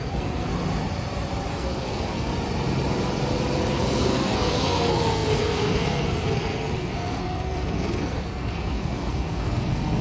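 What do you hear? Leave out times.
Go-kart engines running round a wet track, their pitch rising and falling as karts come past and move away.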